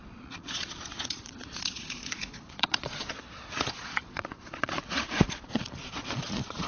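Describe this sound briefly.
Packaging being handled.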